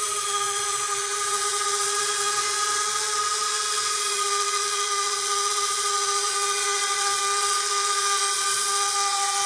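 NRT-PRO 903HD mini grinder (rotary tool) running at its top speed with a steady high whine while its bit bores a hole into a disc. The pitch sags slowly under the load and dips sharply for a moment near the end.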